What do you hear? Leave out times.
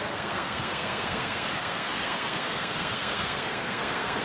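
Ocean surf breaking on a rocky shore: a steady wash of waves.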